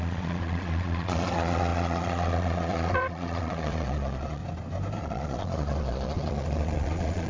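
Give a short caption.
Kubota combine harvester's diesel engine running steadily under harvesting load.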